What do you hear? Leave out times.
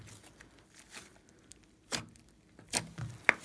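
Glossy slime being pressed and squeezed by hand: irregular sticky clicks and pops.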